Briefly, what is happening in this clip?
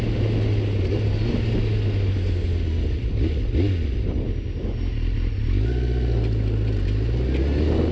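Kawasaki Z1000 motorcycle's inline-four engine under way.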